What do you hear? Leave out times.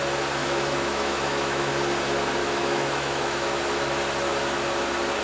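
A steady, faint electrical hum with several fixed tones over a soft hiss, unchanging throughout.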